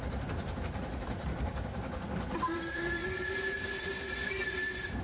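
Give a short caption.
Miniature steam locomotive running, with a steady low rumble of the train on the track.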